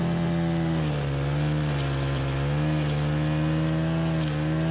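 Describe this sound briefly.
Gas-powered stick edger running.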